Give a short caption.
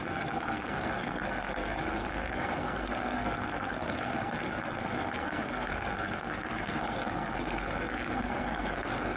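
Chicken and drumstick curry simmering in a pot on a gas stove: a steady bubbling hiss with fine crackles.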